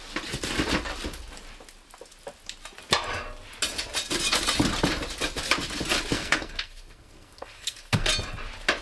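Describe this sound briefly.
Metal scraping and clanking as hot coals are shovelled out of a barrel wood stove and dropped into a galvanised metal bucket, in irregular bursts with a few short pauses.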